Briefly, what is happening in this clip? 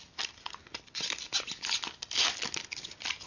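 Foil booster pack wrapper being crinkled and torn open by hand.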